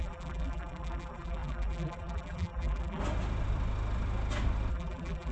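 Massey Ferguson tractor engine idling steadily, cold after sitting through the winter. Two light clicks come in the second half.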